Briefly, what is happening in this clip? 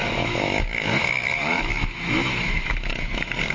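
Yamaha YFZ450R quad's single-cylinder four-stroke engine racing hard, its pitch rising and falling again and again as the throttle is worked through the corners and straights. A constant rush of noise lies over it, with scattered knocks from the bumps, as picked up by a helmet camera.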